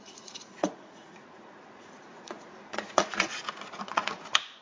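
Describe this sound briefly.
Clear plastic blister packaging of a phone case being handled and pulled apart: irregular sharp plastic clicks and crackles.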